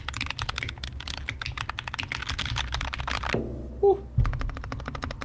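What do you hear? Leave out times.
Typing on a modded Anne Pro 2 60% mechanical keyboard whose case is filled with two layers of car sound-dampening material: a dense run of pretty muted key clacks.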